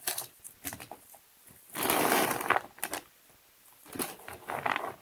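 Plastic candy packaging being handled: a bag and wrapped candies crinkling and rustling in two short spells, about two seconds in and again near the end, with light clicks and taps between.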